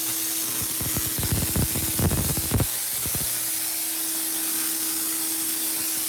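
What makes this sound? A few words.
Tesla coil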